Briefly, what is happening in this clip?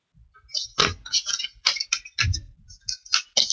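Stiff cardboard trading cards handled in the hands: a few light clicks and taps.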